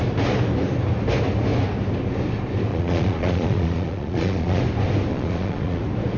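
Moving passenger train with a steady rumble. Its wheels clack over the rail joints in quick pairs, about one pair a second.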